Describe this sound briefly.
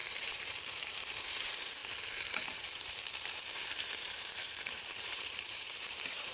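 Sliced onions sizzling steadily in very hot oil in a new cast-iron kazan, stirred with a metal slotted skimmer. The onions are being fried to season the pot and are already starting to scorch.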